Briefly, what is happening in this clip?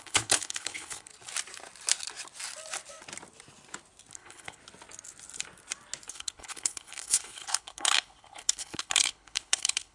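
Crinkling, rustling and tearing of white packing material being pressed by hand into a welded steel form, with scattered sharp clicks and knocks of handling.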